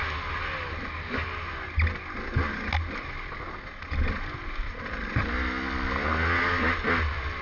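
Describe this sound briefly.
KTM 200 XC two-stroke dirt bike engine revving hard, its pitch rising and falling again and again as the rider works the throttle, with sharp knocks and clatter from the bike jolting over the trail.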